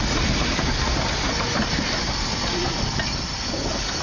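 South African Railways Ng15 class steam locomotive running with its train on two-foot gauge track: a loud, steady running noise with no breaks.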